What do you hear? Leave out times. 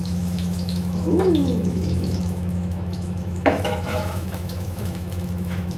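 Hot cooking oil sizzling in a frying pan as a fried eggplant omelette is lifted out of it, the sizzle fading as it goes, over a steady low hum.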